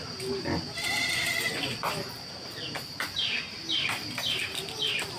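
Small knife slicing through a shallot held in the hand: a series of short, crisp cuts. An animal bleats briefly in the background about half a second in, over a steady high-pitched whine.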